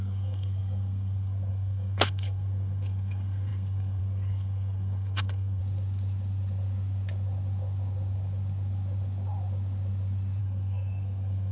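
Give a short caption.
A small blade scraping and clicking as it carves into a bar of soap.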